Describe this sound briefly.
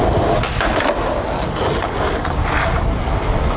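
Skateboard wheels rolling on concrete, with sharp clacks of the board popping and landing and a grind along a concrete ledge.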